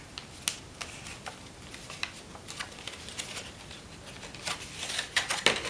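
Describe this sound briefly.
Stiff elephant-hide origami paper rustling and crinkling in the hands as a long strip is folded and creased.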